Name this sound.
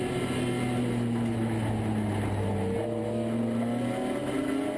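car engine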